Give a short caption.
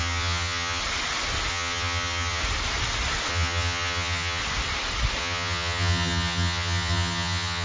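Waimoku Falls, a tall waterfall, pouring down a rock face into a shallow pool. It makes a steady rushing hiss, with irregular low rumbles underneath.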